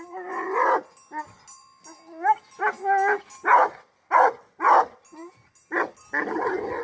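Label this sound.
dog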